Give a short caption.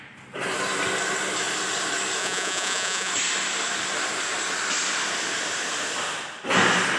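Chain-link fence making machine running, a steady mechanical noise with no clear rhythm.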